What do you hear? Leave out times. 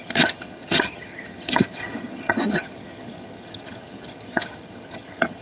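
Kitchen knife chopping vegetables on a wooden log-slice chopping board.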